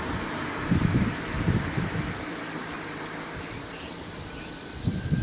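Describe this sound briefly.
Steady high-pitched drone of insects, unbroken throughout.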